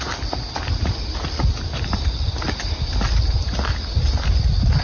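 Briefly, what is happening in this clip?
Footsteps walking along a leaf-strewn forest path, a steady run of short shoe steps.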